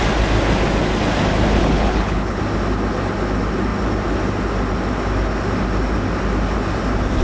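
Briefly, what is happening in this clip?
Sportfishing boat under way: its engine drones steadily under a rush of water and wind.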